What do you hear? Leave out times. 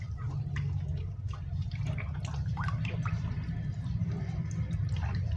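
Raw beef tripe being rubbed and squeezed by hand over a basin of water.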